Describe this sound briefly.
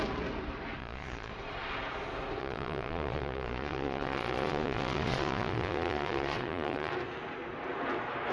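F-16 fighter jet flying with its afterburner lit.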